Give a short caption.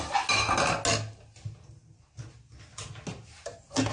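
Metal ladle stirring thick lentil soup in a stainless steel pot, scraping and clinking against the pot's sides and bottom.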